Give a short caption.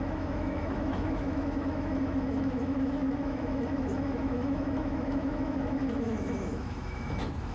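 Truck engines running steadily under load during a winch recovery of a stuck truck.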